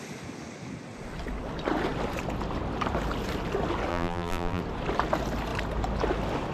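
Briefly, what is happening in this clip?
Wind and sea waves washing on a rocky shore.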